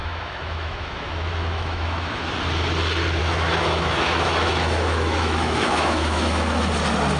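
Lockheed C-130H Hercules on a low pass overhead, its four Allison T56 turboprops giving a deep, steady propeller drone under a rushing engine noise that builds to a peak as it passes over. Near the end the pitch drops as it moves away.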